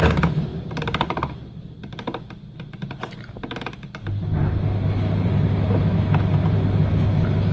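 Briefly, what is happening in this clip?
Clicks of buttons and the browse knob on a Pioneer XDJ-RX DJ controller.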